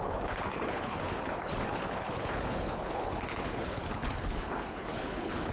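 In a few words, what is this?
gunfire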